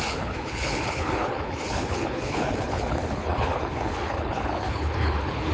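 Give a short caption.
Loaded freight flatcars rolling past at close range: a steady, loud low rumble of steel wheels on rail, with scattered clicks and knocks as the wheels run over rail joints.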